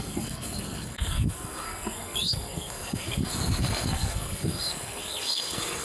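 Birds chirping over a steady high insect drone, with several low dull thumps, the loudest about a second in.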